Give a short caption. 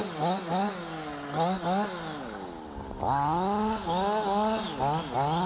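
Gasoline two-stroke engine of a Losi 5ive-T 2.0 1/5-scale RC truck revving up and down again and again as it is driven, its pitch rising and falling with each blip of the throttle.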